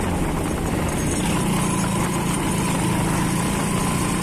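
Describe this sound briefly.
Honda CB100's single-cylinder four-stroke engine running as the bike rides along, its pitch climbing gradually and falling back at gear changes. Wind and road noise hiss underneath.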